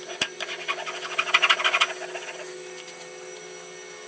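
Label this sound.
metal file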